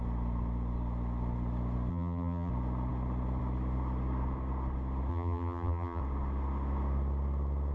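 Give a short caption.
Exhaust note of an Alfa Romeo Brera S 2.2's four-cylinder petrol engine on the move, heard at the tailpipes through a stainless steel cat-back system with the centre silencer removed.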